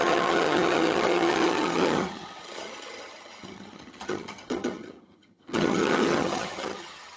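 Chicago Electric reciprocating saw running as it cuts along the spot welds of a Jeep YJ's sheet-steel inner wheel well. It runs for about two and a half seconds, stops, and runs again for about a second later on.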